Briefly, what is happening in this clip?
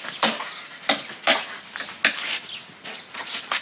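A Belgian Malinois leaping and biting at tree branches.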